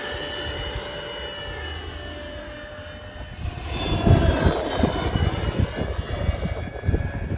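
Whine of the ceflix500+ electric ducted fan in a 1:3.5 scale Arcus glider model passing and moving away, its pitch falling and its level fading. About three and a half seconds in, a gusty low rumble joins it while the fan's whine carries on faintly.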